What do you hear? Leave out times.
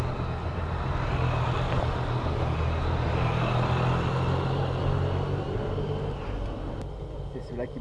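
Motorcycle engines running at low revs as motorcycles roll slowly past.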